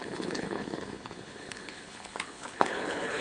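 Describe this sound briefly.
Sunbeam steam iron gliding over cotton patchwork squares on an ironing mat: a faint rubbing swish, with a few light clicks.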